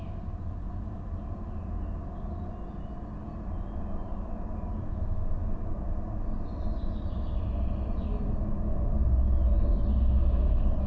Birstonas observation tower - 50 meters high metallic building. Contact microphones recording.